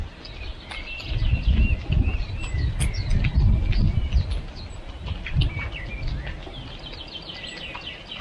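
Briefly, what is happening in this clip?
Small songbirds chirping and trilling on and off throughout.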